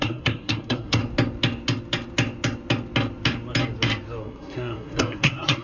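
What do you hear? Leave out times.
Chipping hammer rapping on a fresh stick weld around a steel deck pipe penetration to knock off slag.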